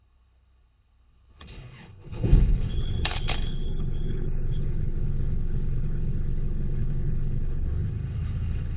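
Nanni marine diesel engine cold-started after preheating: the starter cranks briefly under one and a half seconds in, the engine catches at once and settles into a steady idle. A couple of clicks and a short high tone come just after it catches.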